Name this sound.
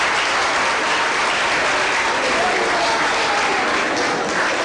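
applause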